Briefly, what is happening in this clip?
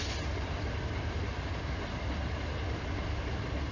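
English Electric Class 50 diesel locomotive running light at low power.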